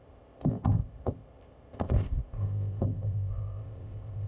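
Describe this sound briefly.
Scattered sharp knocks and thumps on a hollow plastic recycling bin lid, some in quick clusters, from birds landing and pecking at peanuts.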